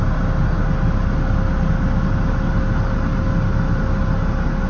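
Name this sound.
car engine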